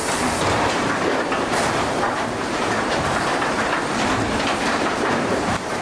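Log conveyor line running with logs riding the chain, a steady mechanical clatter with frequent knocks.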